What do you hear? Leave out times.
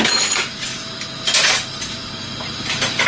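Kitchen handling sounds.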